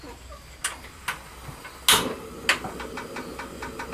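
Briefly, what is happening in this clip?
Clicks and knocks of a portable butane gas stove being handled as a gas canister is fitted into it and its knob worked.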